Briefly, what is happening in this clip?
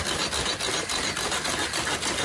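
Hand pruning saw cutting into a hard bush lemon branch with fast back-and-forth rasping strokes.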